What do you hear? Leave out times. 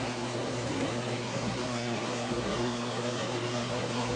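Steady machine hum with an even rush of air noise and a low drone underneath, unchanging throughout.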